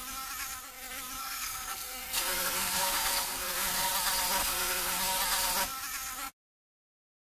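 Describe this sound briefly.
A fly buzzing in flight: a steady buzz whose pitch wavers slightly.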